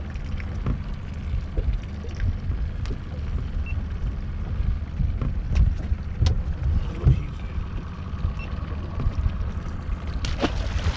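Scattered knocks and thumps in a small fishing boat while a pike is handled over the side, over a steady low rumble. About ten seconds in, a hooked fish thrashes at the surface beside the boat with a splash lasting about a second.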